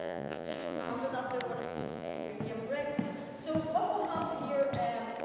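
Balls bouncing on a wooden sports-hall floor, a few scattered thumps, under people's voices talking in the hall.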